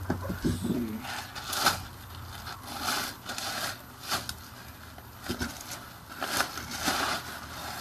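Clear plastic wrapping crinkling and rustling in irregular bursts as an electric scooter is lifted out of its cardboard box and the plastic bag is pulled off it.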